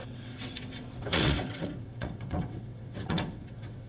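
One sharp knock about a second in, then a few faint taps and clicks: plastic refrigerator shelving parts being handled and set into place.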